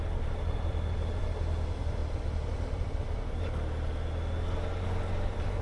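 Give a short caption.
Honda VFR1200X Crosstourer's V4 engine and exhaust running steadily while riding along a lane, with a heavy low rumble and road noise from the rear tyre.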